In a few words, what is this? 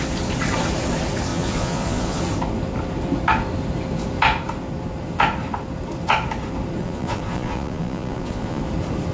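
tap water, knife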